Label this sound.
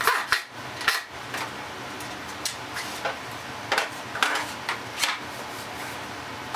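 wood handling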